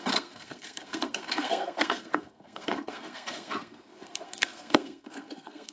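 Cardboard carton being pulled out and its flaps bent open by hand: cardboard scraping and rubbing, with irregular knocks and clicks.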